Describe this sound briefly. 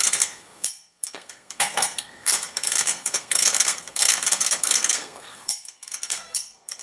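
Click-type torque wrench ratcheting in quick bursts of clicks as lug nuts are tightened, with sharp clicks as the wrench breaks over at its 90 foot-pound setting.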